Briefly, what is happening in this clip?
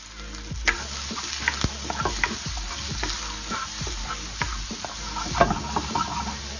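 Whole button mushrooms and minced garlic frying in butter in a pan, a steady sizzle with scattered pops as they are stirred with a spatula.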